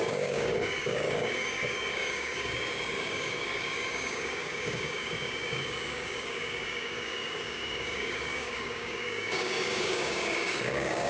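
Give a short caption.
Kenwood electric hand mixer running, its beaters working beaten egg into thick choux pastry dough in a stainless steel bowl.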